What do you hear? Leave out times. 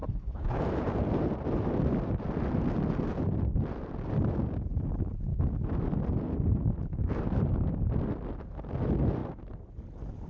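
Wind buffeting a GoPro Session's microphone.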